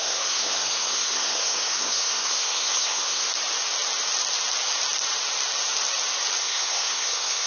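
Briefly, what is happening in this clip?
Steady rain falling during a thunderstorm.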